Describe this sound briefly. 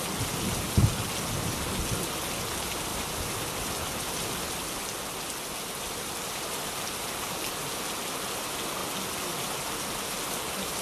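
Heavy rain falling on a wet street and pavement, a steady hiss.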